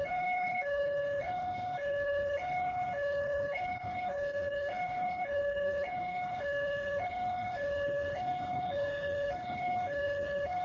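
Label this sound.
level crossing siren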